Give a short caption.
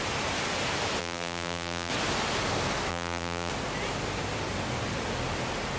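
Ocean surf breaking and washing up a sandy beach.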